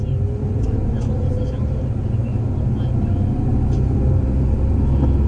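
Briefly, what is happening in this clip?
Car driving, heard from inside the cabin: a steady low engine and tyre rumble on a wet, slushy road.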